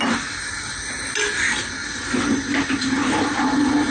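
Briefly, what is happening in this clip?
Wooden spoon stirring a large stainless steel pot of aşure, scraping through the wheat and chickpeas and knocking against the pot's side a few times.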